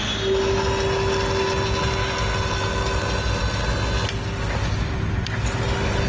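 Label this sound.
toy crane motor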